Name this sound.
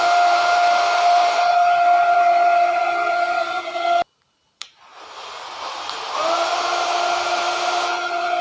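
vacuum cleaner motor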